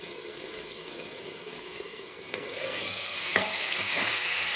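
Broccoli and potato curry sizzling in a frying pan, the sizzle growing louder about halfway through, as it is stirred; a metal spoon clinks against the pan once.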